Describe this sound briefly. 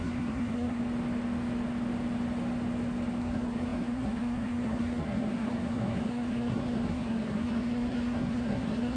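A steady machine hum, one constant low tone over a low rumble, unchanging throughout.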